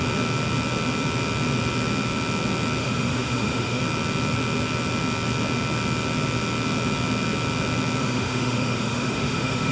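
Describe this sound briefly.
Gas furnace running with a steady rush and hum.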